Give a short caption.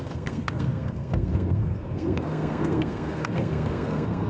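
Stunt scooter wheels rolling over skatepark ramps, with frequent sharp clacks and knocks as the deck and wheels hit the surface and grind on ledges and rails.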